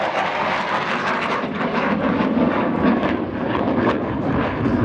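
Jet noise from an F-16 fighter flying a display pass: a loud, steady rushing sound with a crackle, its weight shifting lower in pitch near the end as the jet draws away.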